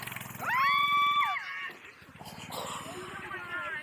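A small gas mini bike engine running with a rapid low putter, which fades out about two seconds in. About half a second in comes a loud, high-pitched held cry lasting about a second and falling off at the end, with laughter.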